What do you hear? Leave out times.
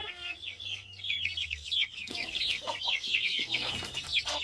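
Chickens in wire-fronted pens clucking now and then over a continuous, high, rapid chirping chorus, with occasional knocks.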